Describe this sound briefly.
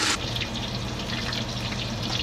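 Whole snapper deep-frying in hot oil: a steady, loud sizzle and bubbling.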